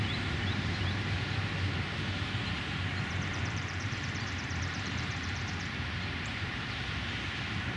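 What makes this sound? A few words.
rifle shot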